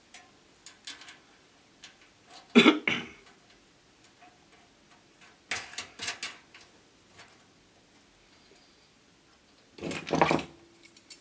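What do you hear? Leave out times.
Bolt and nut being fitted by hand into a kiln door's angle-iron hinge: irregular metal clicks and clinks.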